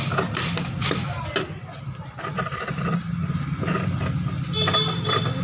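Tailor's scissors snipping through cotton suit fabric in a run of sharp, irregularly spaced snips, over a steady low hum.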